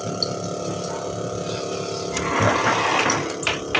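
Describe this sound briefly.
Water trickling and dripping from the overflow tube of a small pump-driven settling rig into a cloth filter bag over a steel sink drain, over the steady hum of a small 12-volt water pump.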